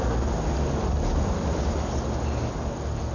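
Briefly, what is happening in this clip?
Steady high-pitched chirring of insects, with a low rumble underneath.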